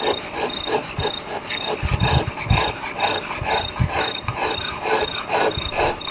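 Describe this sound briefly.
A hand-held carving blade cutting into the wood of a guqin body in quick, repeated short strokes, with crickets chirring steadily behind.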